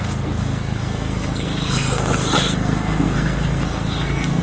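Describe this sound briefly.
Close mouth sounds of a person chewing a mouthful of boiled fertilized duck egg (balut).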